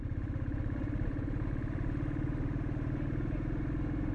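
Royal Enfield motorcycle's single-cylinder engine running steadily at an even pitch, with a rapid, regular beat.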